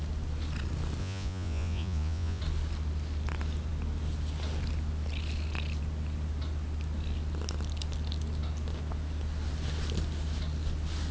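Domestic cat purring steadily, with faint soft clicks here and there as it mouths and nibbles a finger.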